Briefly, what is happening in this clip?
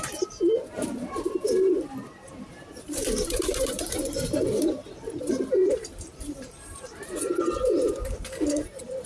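Domestic pigeons cooing over and over, several birds overlapping, broken by a few short, loud bursts of noise.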